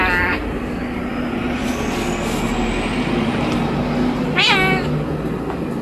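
Domestic cat meowing twice: a short meow right at the start and a louder one about four and a half seconds in.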